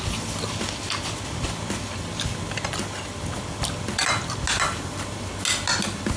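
Metal spoon clinking and scraping in a small ceramic bowl: a few light taps, then several sharp clinks in the second half.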